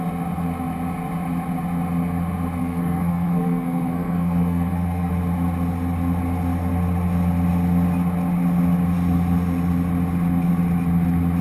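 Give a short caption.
Motorboat engine running at low speed.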